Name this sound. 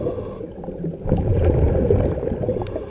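underwater water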